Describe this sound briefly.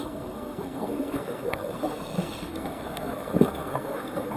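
Scuba diver breathing through a demand regulator underwater, about five slow, even breaths. Each breath is a hissing draw on the regulator and a rush of exhaled bubbles.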